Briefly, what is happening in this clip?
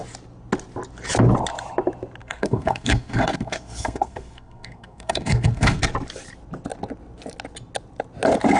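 Cardboard shipping box being handled and opened by hand: scattered knocks, taps and scrapes of cardboard on the table.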